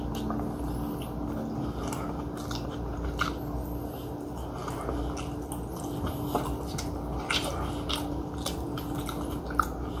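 A person chewing a mouthful of grilled tortilla wrap, soft and faint, with scattered small wet mouth clicks.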